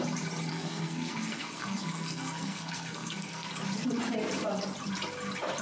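A Bengal cat urinating into a toilet bowl from the seat: a faint, steady trickle into the water.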